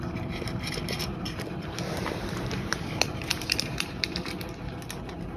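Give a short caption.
Cat crunching dry kibble from a shallow wooden bowl.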